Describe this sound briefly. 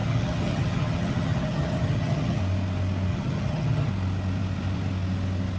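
Kubota rice combine harvester running under load while cutting rice.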